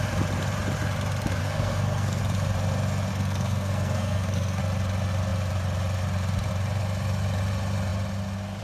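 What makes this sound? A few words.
small engine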